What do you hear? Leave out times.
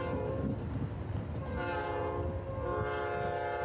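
Metra F40PH diesel locomotive air horns sounding over the rumble of the train: a series of separate horn blasts.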